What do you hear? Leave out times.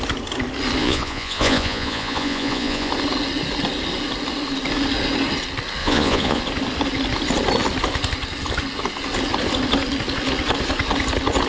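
Mountain bike rolling down a dirt forest trail, its rear freehub buzzing steadily while coasting.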